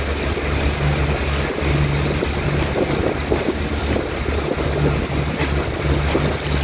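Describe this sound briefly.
A motorboat's engine running steadily with a low hum, over water rushing and splashing along the hull and wind on the microphone.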